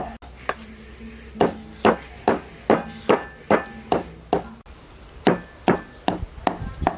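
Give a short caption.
Cleaver chopping fish paste on a thick round wooden chopping block.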